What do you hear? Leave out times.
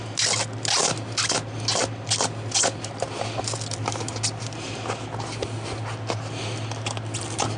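Knife cutting through Armaflex closed-cell foam pipe insulation for a miter cut: irregular short scraping, tearing strokes, over a faint steady low hum.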